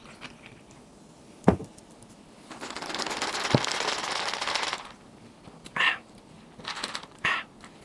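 Red Sting energy drink poured from the can over ice, then sipped through a straw: a crackling slurp lasting about two seconds, starting about two and a half seconds in, then several short sips, with a couple of sharp clicks.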